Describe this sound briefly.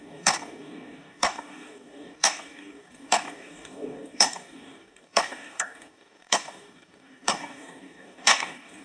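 Custom butcher/camp machete chopping into a 2x6 board.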